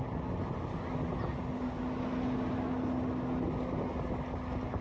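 Boat engine running steadily underway, with a steady hum that strengthens about a second in, and wind noise on the microphone.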